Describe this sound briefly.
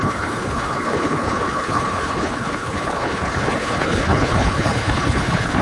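Small motorcycles riding along a road, engine noise mixed with rushing wind on the microphone.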